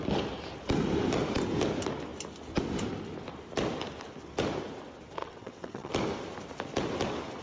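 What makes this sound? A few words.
firecracker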